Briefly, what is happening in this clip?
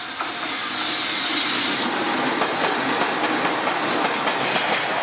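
Freight train of tank wagons passing close by.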